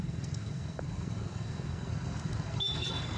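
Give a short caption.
A motor engine running steadily close by, a low hum that shifts slightly in pitch.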